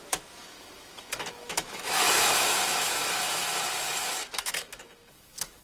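Industrial sewing machine with a clamp plate stitching through fabric. A few sharp clicks come first, then about two seconds of fast running starting around two seconds in, then more clicks as it stops.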